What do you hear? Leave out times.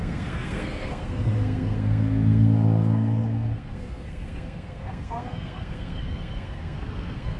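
Busy night-street ambience: voices of passers-by and passing motor vehicles over a steady background din of traffic and crowd.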